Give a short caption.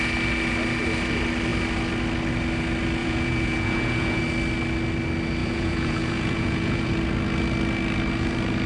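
Radio-controlled Tazer 800 helicopter in flight: a steady whine from its rotor and drive.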